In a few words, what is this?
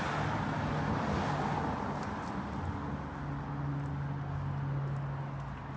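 car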